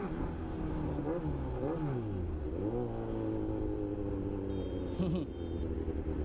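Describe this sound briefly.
Kawasaki Z900's inline-four engine under way. It holds a low steady note.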